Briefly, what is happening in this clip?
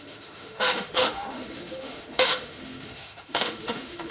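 Stainless steel plates and bowls being scrubbed by hand, in irregular runs of scrubbing strokes with occasional sharp clinks of metal on metal.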